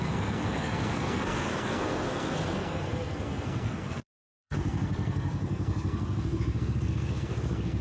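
A motor vehicle engine running close by amid outdoor road noise, with a low, fast, steady pulsing. The sound cuts out completely for about half a second about four and a half seconds in.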